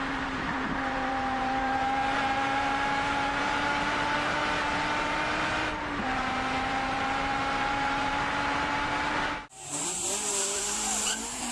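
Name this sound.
car engine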